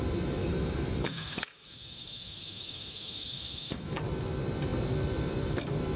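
Pneumatic swivel arm of a Festo modular production system at work. A valve clicks, then compressed air hisses loudly for about two seconds before cutting off, with a few smaller clicks, over a steady machine hum.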